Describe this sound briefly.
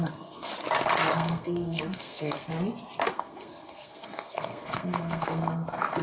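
Paper leaflets and packaging being handled: rustling and sharp little clicks. A voice talks quietly underneath.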